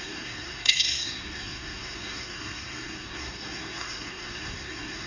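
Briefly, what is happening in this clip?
Small metal screws and an Allen key clinking on a hard floor: a few light ticks.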